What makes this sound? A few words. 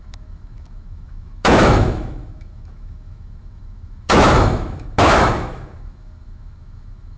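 rifle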